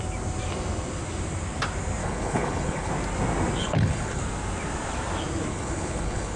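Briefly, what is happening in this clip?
Outdoor ambience with a steady high insect drone and two sharp thuds.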